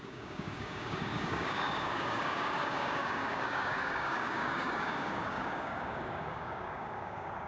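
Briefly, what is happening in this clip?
Electric locomotive-hauled freight train passing close by.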